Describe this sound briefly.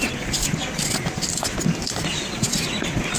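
A knife slicing through a raw red onion held in the hand: a string of short, crisp cuts at an uneven pace.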